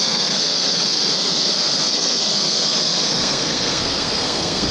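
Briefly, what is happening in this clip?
Steady rainforest ambience.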